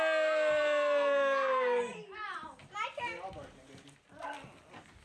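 A child's long drawn-out vocal cry, held for about two seconds while its pitch slides slowly down. It is followed by quieter children's chatter and playful noises.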